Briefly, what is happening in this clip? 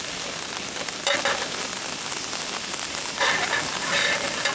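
Steady rain falling.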